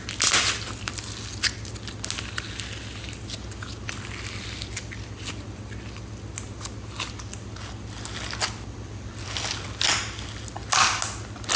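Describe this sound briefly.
Hands kneading and squeezing glossy slime mixed with glitter and foam beads, making scattered sticky pops, clicks and crackles, with quiet stretches in between.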